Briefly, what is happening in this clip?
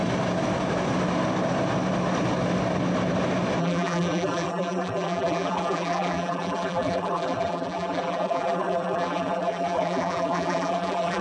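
Lockheed C-130 Hercules taxiing.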